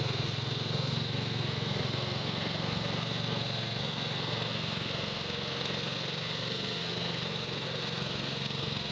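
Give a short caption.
The 6 HP Tecumseh H-60 single-cylinder engine of a 1967 Wheel Horse Lawn Ranger garden tractor runs steadily at an even speed while driving a 32-inch snowthrower.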